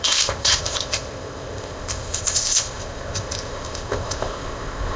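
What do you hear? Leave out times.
Hand vegetable peeler scraping over raw potato skin in short, irregular strokes, shaving off the dirty patches.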